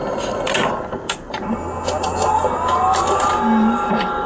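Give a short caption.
Alesis ADAT Blackface's S-VHS tape transport shuttling, whirring steadily while it winds the tape, with clusters of mechanical clicks and clunks as the mechanism switches between fast-forward and rewind.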